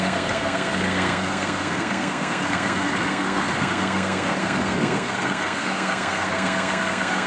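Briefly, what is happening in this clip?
Kubota DC70 rice combine harvester running steadily under load while harvesting: a diesel engine hum with the clatter and rush of the cutter and threshing mechanism.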